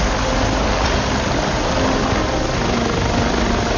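AgustaWestland AW139 twin-turbine helicopter hovering and manoeuvring low and close: loud, steady beat of its five-bladed main rotor over a constant high-pitched turbine whine.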